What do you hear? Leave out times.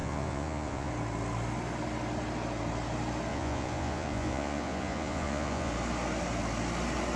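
Diesel engine of a JCB backhoe loader running steadily.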